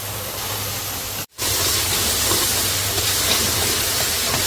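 Food frying in a pan, a steady sizzling hiss. It drops out for a moment about one and a half seconds in, then comes back a little louder.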